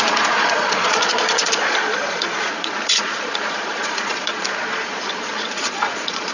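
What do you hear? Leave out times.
Box-jointed plywood box sides being handled and fitted together.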